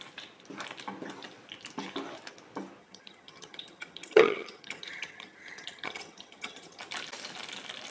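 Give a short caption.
Chilli sambal simmering in oil in a non-stick wok, the thick sauce popping and plopping in small irregular bubbles.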